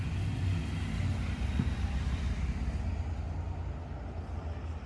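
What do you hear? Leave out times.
Road traffic running steadily on the road beside the lot.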